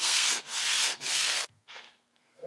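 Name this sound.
sandpaper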